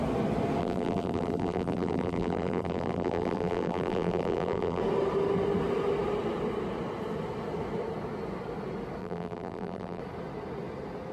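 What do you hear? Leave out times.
Four-car 521 series electric train pulling away from the platform: its VVVF inverter and traction motors give a whine that rises in pitch as it accelerates, over the rumble of wheels on rail.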